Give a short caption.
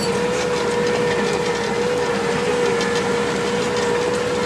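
Massey Ferguson tractor engine working steadily under load, pulling a six-furrow reversible plough through the field, with a steady whine over the running.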